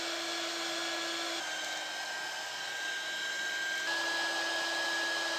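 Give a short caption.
Small 300 W hot air gun running: a steady rush of air with a thin steady whine, changing slightly at several abrupt cuts.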